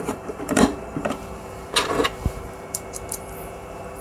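A small bolt being screwed down by hand into a 3D-printed plastic part, with light clicks and scrapes of the driver and plastic pieces. There is one sharper click about a second in.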